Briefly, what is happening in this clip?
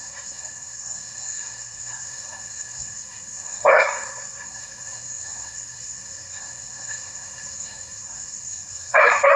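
Beagle giving tongue while trailing scent.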